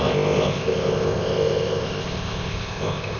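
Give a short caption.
2016 Yamaha R1's crossplane inline-four, fitted with an aftermarket exhaust, pulling at low speed.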